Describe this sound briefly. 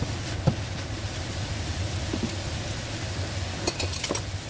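Minced pork and onion sizzling in a steel wok while a spatula stirs them, with a few sharp clicks of the spatula against the wok, over a steady low hum.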